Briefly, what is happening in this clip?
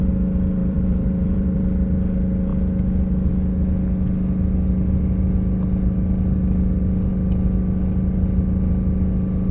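Bus engine running steadily, a constant hum with low rumble, driving the air compressor while the air tanks build pressure.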